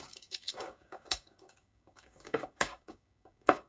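Hard plastic retail packaging around a craft punch being handled and pried at: scattered clicks, taps and light crinkling, with several sharp clicks in the second half.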